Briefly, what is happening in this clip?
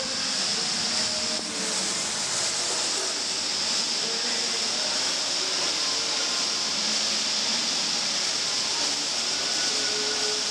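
KayakPro kayak ergometer's flywheel whirring as the paddle is pulled through continuous strokes, a steady loud rush.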